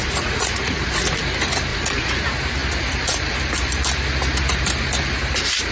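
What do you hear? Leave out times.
A knife carving a small wooden stick.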